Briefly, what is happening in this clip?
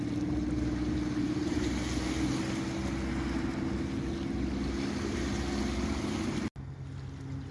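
A small speedboat's engine running hard as it passes at speed, its pitch rising slightly.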